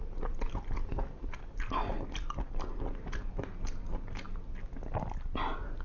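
A large sauce-coated prawn being torn apart by hand and its shell bitten and crunched: a steady run of irregular, crisp clicks and cracks.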